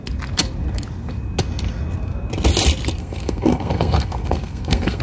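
Scattered knocks, clicks and rustling from a large bag being hauled down a staircase, with a cluster of louder knocks about two and a half seconds in.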